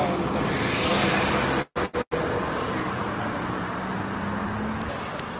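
Street traffic noise with a steady vehicle engine hum. The sound cuts out completely three times in quick succession a little over one and a half seconds in.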